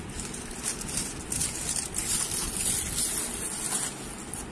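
Aluminium foil crinkling and rustling as it is peeled off a foil cake tin by hand, loudest in the middle of the stretch, over a steady background noise.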